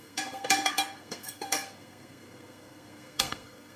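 Tableware clinking: a quick run of ringing clinks starting about half a second in and lasting about a second and a half, then a single clink near the end.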